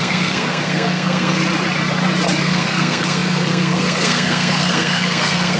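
A steady low motor hum, like an engine running nearby, under an even hiss, with a couple of faint clicks about midway.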